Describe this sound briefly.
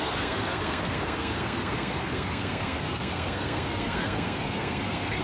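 Small jungle waterfall pouring over rock into a pool.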